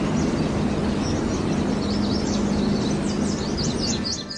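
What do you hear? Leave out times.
Outdoor nature ambience: small birds chirping and twittering over a steady background noise.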